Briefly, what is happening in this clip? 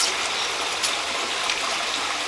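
Steady rush of a flowing stream.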